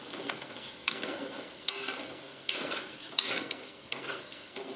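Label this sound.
stirring food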